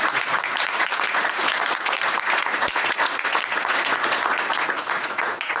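Applause from a room of people: dense clapping that dies away at the very end.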